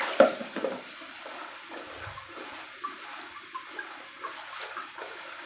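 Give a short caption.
Kitchen tap running into a plastic colander in the sink, water splashing over chives as hands rinse them.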